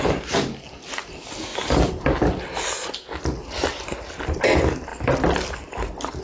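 Close-miked eating sounds: chewing and wet mouth noises, with fingers mixing rice and gravy in a metal bowl, in irregular bursts.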